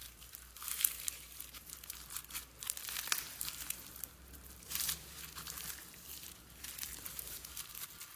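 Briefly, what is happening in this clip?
Floam slime packed with small foam beads being squeezed and stretched by hand, giving a dense crunchy crackling of many small clicks and pops.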